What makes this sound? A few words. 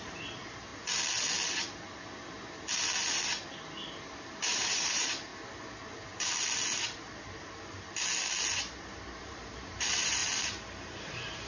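MIG welder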